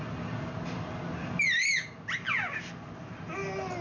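A baby's loud, high-pitched warbling squeal about halfway through, followed by shorter squeals falling in pitch.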